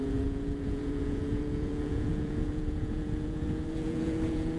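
Inline-four engine of a 2013 Honda CBR600F running under way through a Scorpion Serket Taper exhaust. Its steady note climbs slowly as the bike gains speed, over low wind rush.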